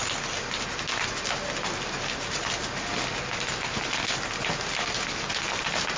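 A plastic sachet of seasoning powder crinkling as it is squeezed and worked by hand, in faint, irregular crackles.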